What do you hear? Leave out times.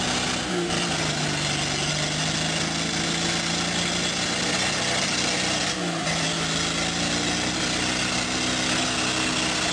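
Off-road 4x4 engine working hard through mud.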